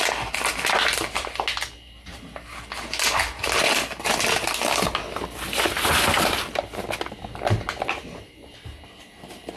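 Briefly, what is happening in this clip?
Paper packaging of corn muffin mix crinkling and tearing in irregular bursts, with short pauses, as the packets are opened and the dry mix is emptied into a disposable aluminium foil pan.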